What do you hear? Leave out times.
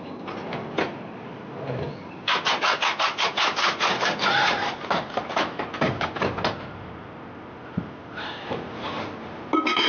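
Liquid poured from a wooden ladle splashes into a glazed ceramic pickle jar.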